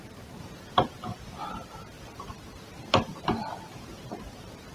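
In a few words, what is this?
screwdriver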